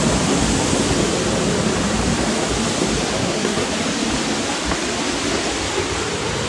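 Steady rushing of a waterfall, easing off slightly over the seconds.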